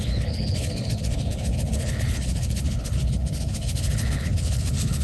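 A plastic shaker bottle of dry barbecue rub being shaken over a rack of ribs, a faint light rattle and patter, over quiet outdoor background noise with a few faint, distant bird calls about two seconds apart.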